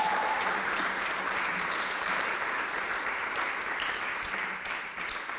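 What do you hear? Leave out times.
Audience applauding.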